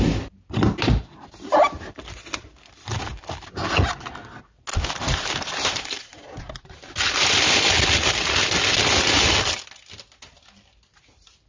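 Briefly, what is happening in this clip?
Camera packaging being opened and handled: wrapping tearing and crinkling, with knocks on the cardboard box, in three spells separated by short pauses.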